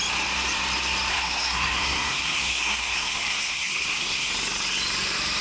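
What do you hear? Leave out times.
Rental go-kart engine running at speed, its note rising and falling as the kart brakes and accelerates through the corners, with tyres squealing on the smooth concrete track.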